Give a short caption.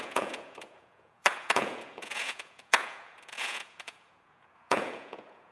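Rocket Fireworks' Phoenix 39-shot fireworks cake firing.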